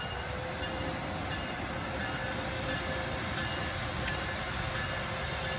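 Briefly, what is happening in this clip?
Siemens Charger SC-44 diesel-electric locomotive running close by, a steady loud engine noise heavy in the low end.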